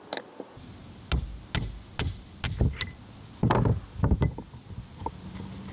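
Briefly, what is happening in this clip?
Tools working the old wooden handle stub out of the eye of a rusty sledgehammer head. It starts with short bursts of rapid clattering.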